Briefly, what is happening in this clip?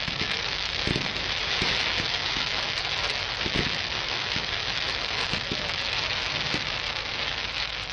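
Ground fireworks fountains and crackle effects burning.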